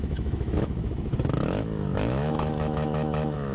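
Motorcycle engines idling, with one revved up about one and a half seconds in, held for about a second, then let back down.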